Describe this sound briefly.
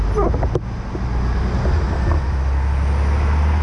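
Road and traffic noise heard from a moving e-bike on wet streets.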